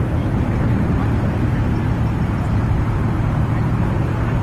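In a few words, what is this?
ambient noise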